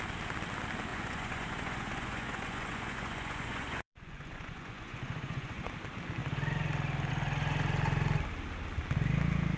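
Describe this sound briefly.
Several short outdoor clips joined by hard cuts, each carrying a steady rushing noise.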